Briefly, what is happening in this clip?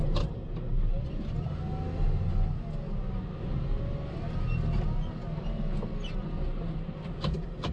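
Volvo L60H wheel loader's diesel engine working under load as the V-plow rams through snow drifts.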